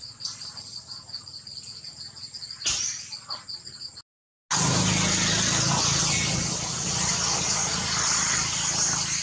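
Steady high-pitched drone of insects in the forest canopy, with faint ticks and rustles. About four seconds in, the sound cuts out briefly and comes back as a louder rushing noise, with the insect drone still beneath it.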